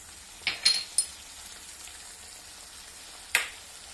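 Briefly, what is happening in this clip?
Chicken pieces and onions sizzling faintly as they fry in a pot.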